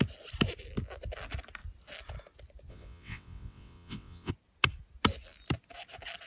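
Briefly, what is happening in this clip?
A hatchet knocking and cutting into small sticks of kindling held against a wooden block.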